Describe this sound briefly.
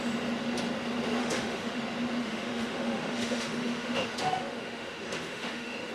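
KiHa 11 diesel railcar running along the line, heard from inside the car.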